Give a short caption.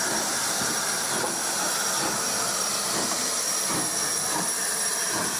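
Merchant Navy class three-cylinder steam locomotive 35006 Peninsular & Oriental getting under way.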